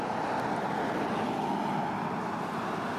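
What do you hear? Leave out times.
Road traffic going by: a continuous wash of engine and tyre noise that swells and fades as vehicles pass.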